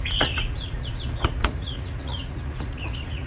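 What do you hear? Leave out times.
Many chicks peeping throughout, short high chirps that slide downward, over a steady low electrical hum.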